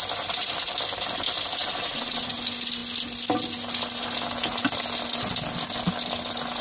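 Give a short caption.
Chapli kebab patties sizzling as they shallow-fry in hot oil in a cast-iron skillet: a steady crackling hiss with a few light clicks.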